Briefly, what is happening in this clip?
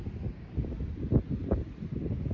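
Wind buffeting the microphone.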